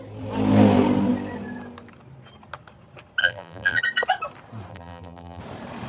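Motor vehicles passing. One loud pass swells and fades about a second in, and another builds toward the end. Between them come two quick bursts of bird chirps around the middle, with small clicks from wire connectors being handled.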